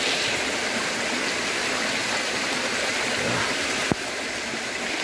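Steady rain falling, an even hiss, with a single short click about four seconds in.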